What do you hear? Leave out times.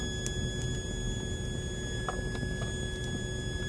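A faint, steady high-pitched whine with fainter overtones above it, from a toroidal transformer core singing at the rate it is pulsed at, about 1.6 kHz. A low hum sits under it, with a few faint clicks as magnets are shifted on the core.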